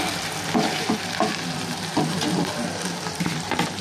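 Sliced onions, green chillies and tomato sizzling in hot oil in an aluminium pot, stirred with a spoon that scrapes and clicks against the pot several times.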